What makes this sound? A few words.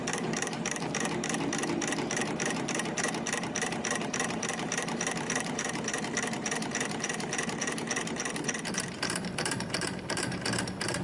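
lathe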